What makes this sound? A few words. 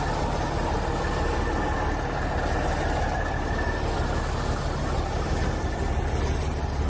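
truck engine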